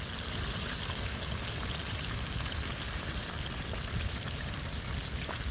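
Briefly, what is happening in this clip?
Drumsticks and potatoes frying in fat in a wide steel pan over a wood fire: steady sizzling, with a few faint crackles.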